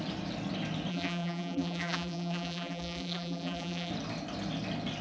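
Steady rushing kitchen background noise with a low hum underneath and a couple of faint clinks.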